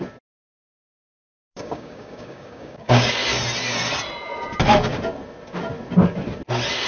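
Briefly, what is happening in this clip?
A pine frame being handled with scattered knocks.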